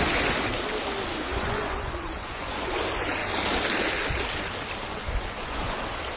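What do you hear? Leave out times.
Small waves washing in over a shallow rocky reef shore.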